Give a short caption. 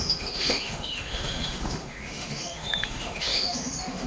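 Agate red mosaic canaries in a cage giving many short chirps and twitters, mixed with wing flutters as they move about.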